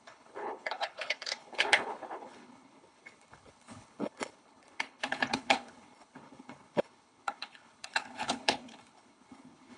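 Clicks and rattles of quarter-inch jack plugs and their cables being handled and pushed into audio sockets, in three short bursts.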